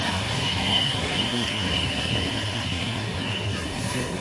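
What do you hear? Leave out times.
Steady low rumble of a motor yacht under way, engines and hull noise heard from inside the wheelhouse.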